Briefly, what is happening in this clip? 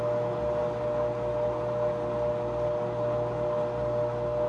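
GE GTW465 top-load washing machine spinning its tub at speed: a steady motor whine made of several constant tones over a low hum, with no stop-start of agitation.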